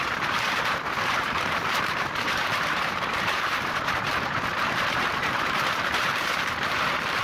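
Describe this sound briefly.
Steady rushing noise of a passenger train running at speed, wheels on rails and wind, heard from an open window of the coach.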